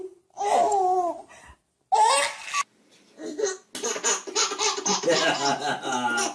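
A baby laughing in short bursts, broken by abrupt silent gaps, then laughing more steadily over the last few seconds.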